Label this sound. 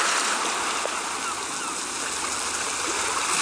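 water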